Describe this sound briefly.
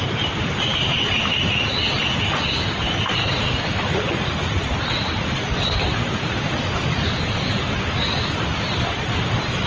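Outdoor rural ambience: a steady background hiss with a steady high insect drone.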